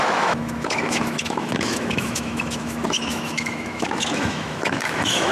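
Crowd noise cuts off about half a second in. Then comes an indoor tennis rally: sharp racket strikes and ball bounces, about a dozen over four seconds, and the crowd rises again near the end.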